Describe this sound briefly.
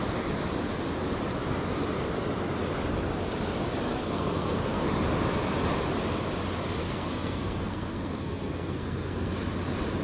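Ocean surf.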